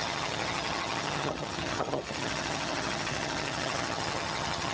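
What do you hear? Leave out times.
Kubota L285 tractor's diesel engine running steadily as its forks work a heavy sawn slab onto a pile.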